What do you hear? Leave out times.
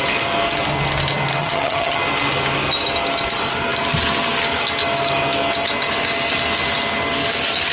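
Shark upright vacuum cleaner running over carpet: a steady motor whine with frequent crackling and crunching as grit and debris are sucked up through the brushroll.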